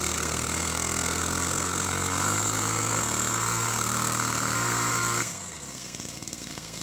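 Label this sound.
brush cutter engine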